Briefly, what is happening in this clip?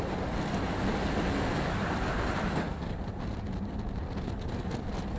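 Roller coaster train running fast along the track: a loud, steady rumble of wheels with wind buffeting the microphone.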